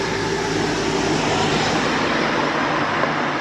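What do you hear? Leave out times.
A car driving past.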